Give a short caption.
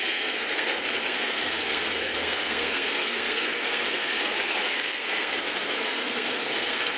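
Many Yamaha RX King two-stroke motorcycles running together, their engines blending into a steady, dense buzz.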